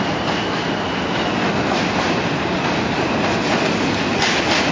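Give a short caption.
R160 subway train pulling into an elevated station and slowing along the platform: steel wheels rumbling on the rails with a few sharp clicks.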